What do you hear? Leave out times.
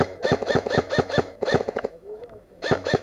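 Airsoft electric rifle firing.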